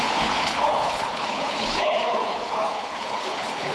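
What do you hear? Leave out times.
Boots splashing through shallow water in a storm-drain tunnel over a loud, steady rush of noise, with brief indistinct voices.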